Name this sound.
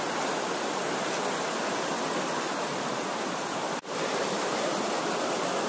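river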